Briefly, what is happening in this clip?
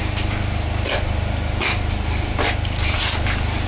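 Scattered light clicks and knocks over a steady low hum.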